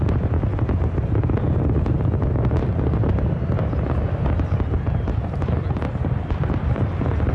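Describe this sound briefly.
Aerial fireworks display: a dense, continuous rumble of shell bursts with many sharp cracks and crackles over it.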